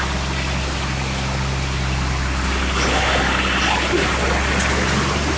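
Diesel engine of a container truck running at low revs as the rig creeps along, a steady low hum under an even hiss; the hum's note shifts slightly about two and a half seconds in.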